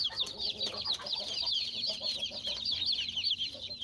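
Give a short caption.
A flock of about forty 35-day-old kampung chicks (Indonesian native chickens) cheeping without pause, a dense high-pitched chorus of many overlapping calls.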